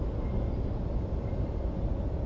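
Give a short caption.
MTR West Rail Line electric train moving out along an underground station platform behind platform screen doors: a steady low rumble.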